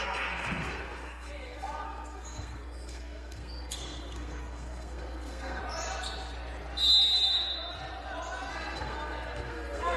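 Indoor gym sound at a volleyball game: crowd chatter with a ball bouncing and knocking on the court floor. About six and a half seconds in comes a short, shrill referee's whistle blast.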